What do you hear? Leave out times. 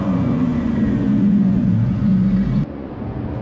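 Turbocharged Jeep Cherokee XJ engine making a dyno pull. It runs steadily.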